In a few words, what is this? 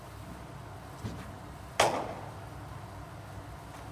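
baseball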